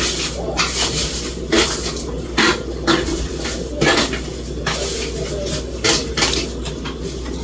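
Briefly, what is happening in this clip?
Eating sounds from fried chicken being eaten by hand: sparse small mouth clicks, chewing and tearing of the meat.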